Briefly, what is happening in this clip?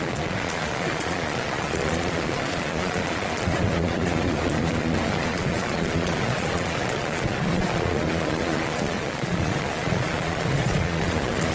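Heavy rain pouring down in a steady, dense hiss.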